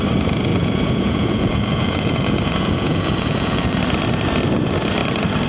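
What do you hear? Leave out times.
Motorcycle engine running under heavy wind rush, heard from on board the bike as it slows from road speed.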